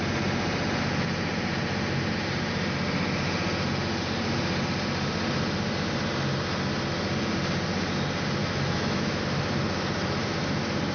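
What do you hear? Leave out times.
Ferryboat's diesel engines running steadily underway, an even low hum with no change in pitch, over the rush of the churning wake.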